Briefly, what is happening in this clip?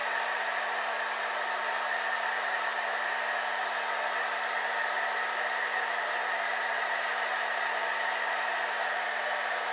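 Handheld hair dryer blowing steadily while damp hair is brushed through, a rush of air with a constant hum beneath it.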